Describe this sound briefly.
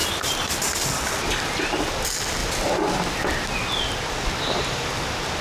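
Skewered lamb shashlik grilling over an open fire: fat dripping onto the fire sets off irregular sharp crackles and pops over a faint steady sizzle.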